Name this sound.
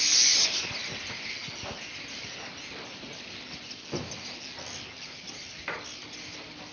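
swiftlet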